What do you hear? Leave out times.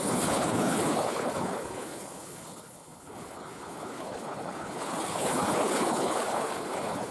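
Surf breaking and washing up a sandy beach.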